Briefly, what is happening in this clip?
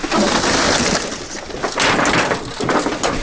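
Rummaging through construction debris in a steel dumpster: boards, drywall, pipe and plastic sheeting scraping, rustling and clattering, with frequent sharp knocks.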